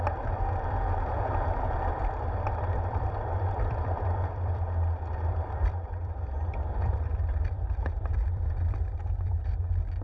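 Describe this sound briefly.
Steady low rumble of a moving bicycle heard through a handlebar-mounted GoPro: wind on the camera and road vibration carried through the mount, with a few light rattles.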